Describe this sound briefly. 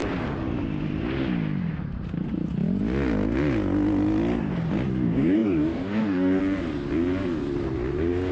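KTM 350 XC-F single-cylinder four-stroke dirt bike engine at race pace, revving up and down as the throttle opens and closes through turns and gear changes.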